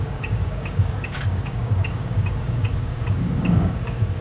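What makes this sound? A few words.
ticking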